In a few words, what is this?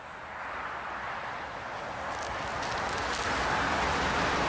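noise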